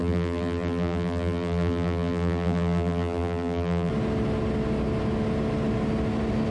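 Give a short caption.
Homemade naturally aspirated V12 race engine running flat out at high rpm.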